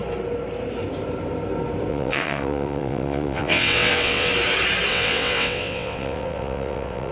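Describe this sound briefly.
Steady hum of a moving M7 commuter railcar heard from inside its restroom.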